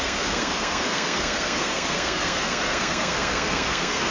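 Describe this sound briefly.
Mountain cascade running over rocks: a steady, even rush of water.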